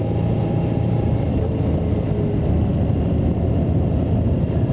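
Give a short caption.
Harley-Davidson V-twin motorcycle engine running at road speed, heard from on the bike, with heavy wind rush on the microphone. The engine note rises and eases back several times as the rider accelerates and backs off.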